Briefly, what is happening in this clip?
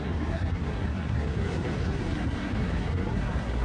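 Freight cars (covered hoppers, tank cars and boxcars) rolling steadily past: a continuous low rumble of steel wheels on rail.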